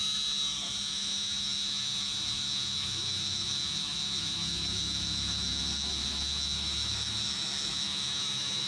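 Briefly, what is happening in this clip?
Cosmetic tattoo pen (permanent makeup machine) running with a steady high-pitched whine.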